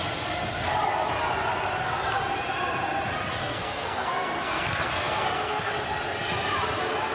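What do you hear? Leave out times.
Basketball being dribbled on a hardwood gym floor during a game, the bounces ringing out in a large gym over the voices of players and spectators calling out.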